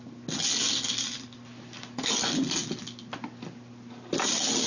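Plastic Easter eggs rattling and clattering on a wooden tabletop as they are handled, in three bursts of about a second each.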